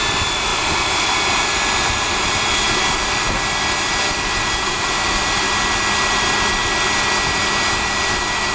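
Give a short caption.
Westinghouse J34 turbojet engine running on a test stand: a steady high whine over jet roar at idle.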